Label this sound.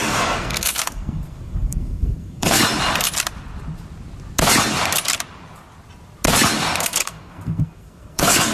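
rifle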